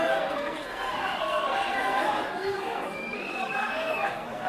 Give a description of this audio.
equipment used: Olympus LS-10 & OKM Binaurals, As the late night turns to early morning, the tuba plays on...